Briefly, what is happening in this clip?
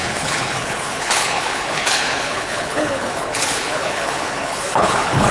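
Ice hockey rink noise from players skating.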